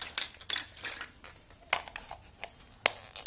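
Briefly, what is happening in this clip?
Plastic toy kitchen pieces clicking and clattering as they are handled and set down on a wooden floor, in scattered single clicks and several runs of quick rattling.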